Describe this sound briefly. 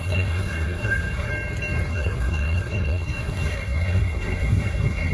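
A long freight train of tank cars rolling steadily past, with a deep rumble of wheels on rail.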